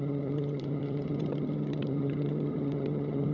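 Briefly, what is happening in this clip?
Steady low rumble and machine hum on an airport ramp in heavy rain, with scattered light ticks of raindrops.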